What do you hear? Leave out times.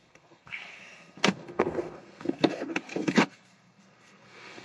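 Handling noises inside a car.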